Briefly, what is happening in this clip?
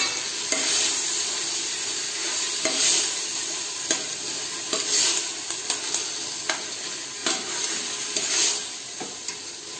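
Onions and tomatoes frying in oil in a steel pressure cooker, sizzling steadily.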